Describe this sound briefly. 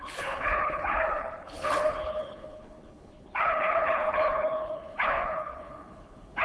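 West Siberian laikas barking at bay on moose they have found, in runs of barks broken by short pauses.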